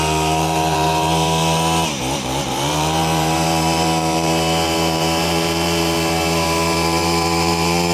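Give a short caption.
Small Honda GX25 25cc four-stroke brush-cutter engine starting up and running steadily.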